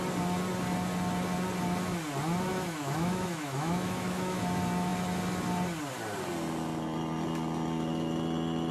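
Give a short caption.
KisanKraft KKC SP6522 two-stroke chainsaw engine running on a test after its carburetor has been tuned.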